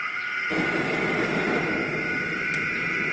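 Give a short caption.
Small DC blower on a homemade pipe gas burner whining steadily.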